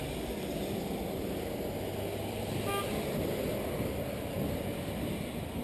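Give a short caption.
Car traffic on a city street heard from a moving bicycle, with steady wind and road rumble on the microphone.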